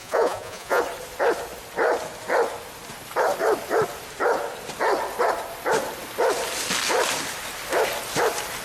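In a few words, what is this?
dog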